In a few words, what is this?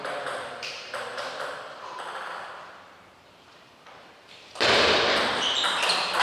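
table tennis ball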